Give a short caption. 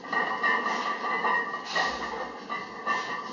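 Heavy barbell bench press set of 315 lb.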